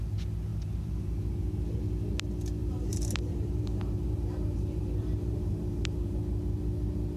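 Steady low mechanical hum and rumble with a constant tone in it. A few short, sharp clicks come around the middle, and one more comes a little later.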